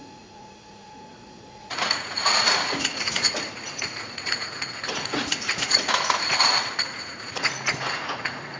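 Bottling line running: glass beer bottles clinking and knocking against one another on the conveyor and rotary tables, over machine clatter and a steady high whine. It comes in suddenly about one and a half seconds in, after a quiet start.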